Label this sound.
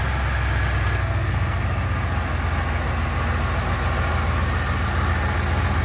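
car engine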